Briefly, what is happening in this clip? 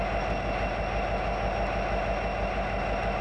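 EMD diesel locomotive running steadily while standing.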